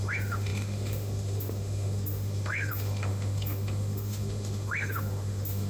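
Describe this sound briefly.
Fish frying in hot fat, a steady sizzle with scattered crackles.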